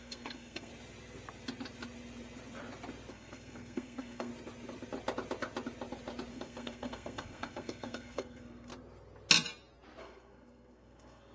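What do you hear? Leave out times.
Hand work with a screwdriver on a refrigerator freezer's plastic light and thermostat trim: runs of small rapid clicks and scattered light knocks.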